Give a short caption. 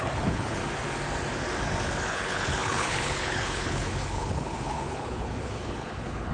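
Steady road traffic noise, a continuous rumbling hiss of passing vehicles.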